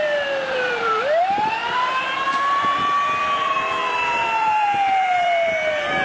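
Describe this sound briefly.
Fire engine siren wailing.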